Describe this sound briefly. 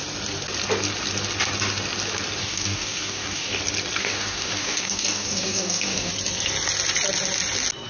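Breaded cutlets shallow-frying in hot oil in a nonstick pan: a steady sizzle with frequent sharp crackles and pops.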